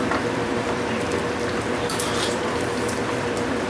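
Pot of Korean pollack roe soup simmering over low heat, a steady soft bubbling, with a constant faint hum beneath and a couple of faint brief noises.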